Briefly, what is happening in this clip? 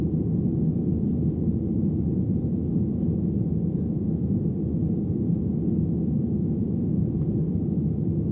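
Steady, loud cabin roar of a Ryanair Boeing 737-800 climbing out after takeoff: CFM56 engine noise and airflow heard from a window seat over the wing.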